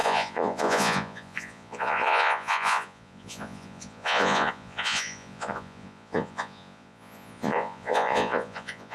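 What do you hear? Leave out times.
Metal hardware clinking and knocking irregularly as washers, rubber bushings and a nut are fitted by hand onto the top stem of a shock absorber and the nut is started on its thread.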